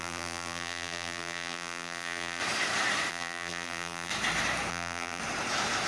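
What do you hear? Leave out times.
Tipper truck's engine running while its hydraulic hoist tips the dump bed to unload gravel, a steady mechanical rumble and hiss.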